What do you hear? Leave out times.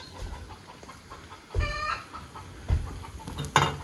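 Chickens clucking.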